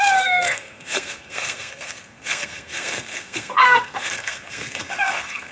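Chickens calling in a coop: a drawn-out call of about a second at the start, and a short, loud, sharp squawk about three and a half seconds in. Between them, straw rustles and crackles in a nest box.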